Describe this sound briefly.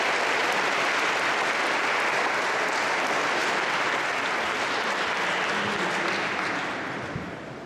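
Audience applauding.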